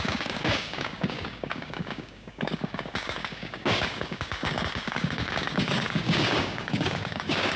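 Battle gunfire: many sharp shots cracking in quick, irregular succession, with a few louder bangs about half a second in and about three and a half seconds in.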